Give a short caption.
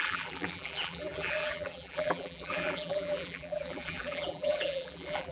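Hand-milking a water buffalo.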